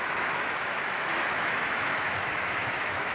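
Heavy monsoon rain pouring down steadily, an even hiss without let-up.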